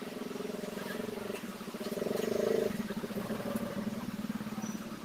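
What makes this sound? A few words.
engine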